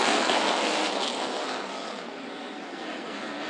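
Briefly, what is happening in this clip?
Pack of NASCAR K&N Pro Series stock cars racing, their V8 engines at full throttle.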